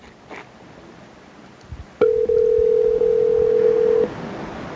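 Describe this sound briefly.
Telephone ringback tone over a phone line: the called phone is ringing at the other end.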